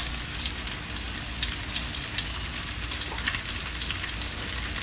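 Flour-dusted red snapper frying in hot oil in a pan: a steady sizzle with scattered small pops and crackles.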